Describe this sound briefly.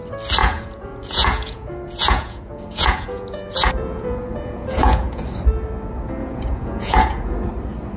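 Kitchen knife shredding cabbage on a wooden cutting board.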